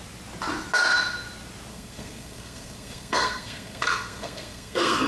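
A few sharp metallic clinks, each with a short ring at the same pitch. The loudest comes about half a second in, and the rest are spread through the second half.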